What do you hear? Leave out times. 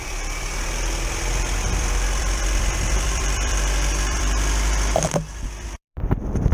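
Four-wheel-drive ute driving along a dirt track, heard through a camera mounted low on its side by the front wheel: a steady deep engine and tyre rumble with road noise.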